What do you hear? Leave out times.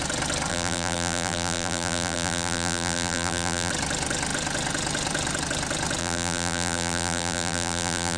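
1977 Mercedes-Benz 300D's five-cylinder diesel engine idling steadily with its diesel knock.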